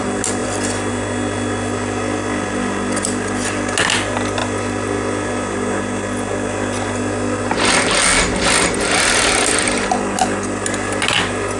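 Sewing machine's motor humming steadily at a low level, with light clicks and the rustle of satin fabric being handled and guided under the presser foot; the rustling grows louder about seven and a half seconds in.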